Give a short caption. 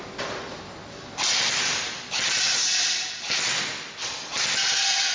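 M4-style airsoft rifle firing BBs.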